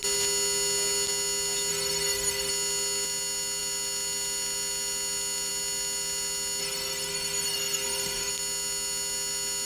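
Steady hum of many fixed tones inside an aerial refuelling tanker in flight. It starts abruptly just after the start and cuts off abruptly near the end.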